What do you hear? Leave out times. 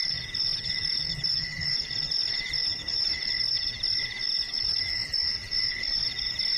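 Chorus of insects chirring steadily.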